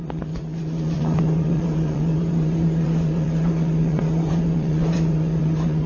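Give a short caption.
Steady low appliance hum with scattered light clicks and knocks as a kitten bats a small toy across a tile floor.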